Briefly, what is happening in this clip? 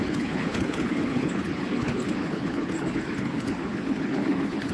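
Ride-on miniature railway train running along its track: a steady rumble with occasional clicks.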